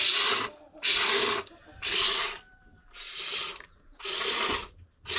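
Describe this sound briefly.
A goat being milked.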